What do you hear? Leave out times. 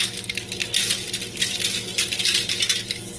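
Lemon pepper being shaken from a plastic shaker jar onto asparagus spears on aluminium foil.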